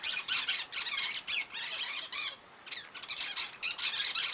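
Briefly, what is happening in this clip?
Cactus parakeets (Eupsittula cactorum) squawking in dense runs of harsh, rapid calls.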